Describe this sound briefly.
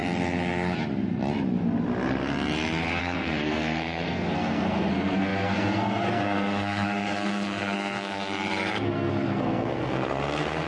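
Racing motorcycle engines at high revs, the pitch climbing and falling again and again as the bikes accelerate down the straights and slow for the corners.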